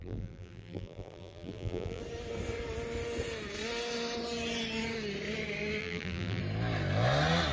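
A small dirt bike's engine running at steady high revs, coming closer and growing louder, then dipping and rising in pitch near the end as the throttle is eased off and opened again.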